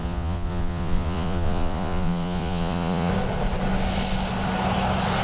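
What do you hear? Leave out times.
Aircraft engines running steadily.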